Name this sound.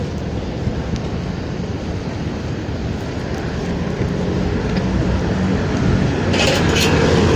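road traffic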